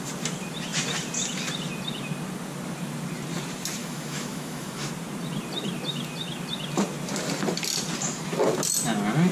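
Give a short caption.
Hand socket ratchet clicking as it turns and loosens the oil filter housing cap on a BMW E90's engine.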